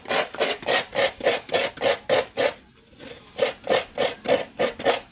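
Coconut meat being grated by hand from a half shell: a run of rhythmic rasping strokes, about four a second, with a brief pause around two and a half seconds in before the strokes start again.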